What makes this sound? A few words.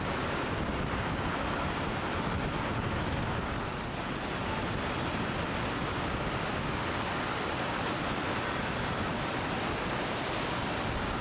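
car wind noise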